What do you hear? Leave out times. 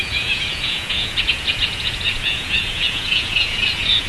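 Small birds singing continuously in rapid, high-pitched chirps and trills.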